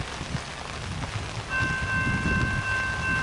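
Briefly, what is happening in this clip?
Heavy rain hissing steadily.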